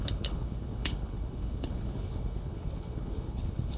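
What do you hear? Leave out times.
A few faint clicks and light metallic taps as cutting oil is dabbed onto a steel plate under a drill bit.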